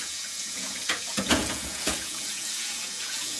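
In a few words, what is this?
water tap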